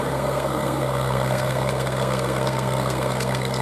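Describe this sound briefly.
Engine of a small auger drill rig running steadily while the auger drills into the ground.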